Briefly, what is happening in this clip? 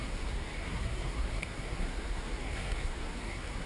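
Low, gusty wind rumble on the microphone and water sloshing around a kayak, with a few faint clicks.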